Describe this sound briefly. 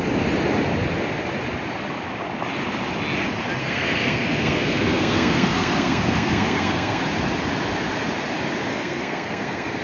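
Ocean surf breaking and washing up a sandy beach, a steady rushing that swells and eases with the waves, with wind buffeting the microphone.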